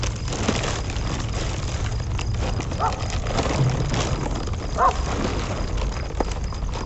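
An animal barking faintly, with short calls about two and a half seconds in and again about four and a half seconds in, over a steady low rumble of outdoor background.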